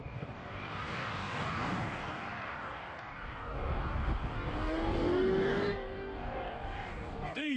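A car driving at highway speed: road and wind noise swell, then an engine note rises as it accelerates, and the sound cuts off suddenly about five and a half seconds in.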